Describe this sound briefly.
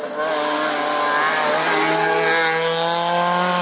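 Rally cars driven hard through a hairpin one after another. Their engines rev up and drop back again and again as they change gear, with several sudden switches from one car to the next.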